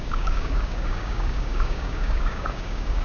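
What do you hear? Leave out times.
Canoe being paddled.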